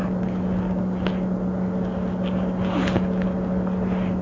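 Soft rubbing and faint ticks of hands rolling pretzel dough ropes on a wooden tabletop, over a steady low hum.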